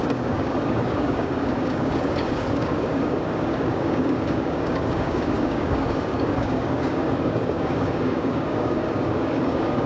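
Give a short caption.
Caterpillar D11T bulldozer ripping rock: its C32 V12 diesel engine running steadily under load, with the clatter of its steel tracks as the rear ripper shank tears through the ground.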